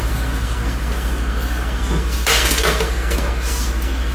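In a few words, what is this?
metal tin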